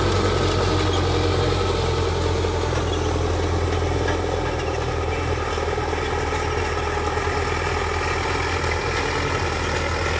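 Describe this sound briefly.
MTZ-50 tractor's four-cylinder diesel engine running steadily under load as it pulls an 18-disc harrow through dry soil. It grows gradually fainter as the tractor moves away.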